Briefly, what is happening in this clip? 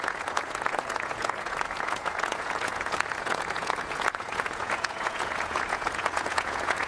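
Large stadium crowd applauding, dense and steady clapping from many hands without a break.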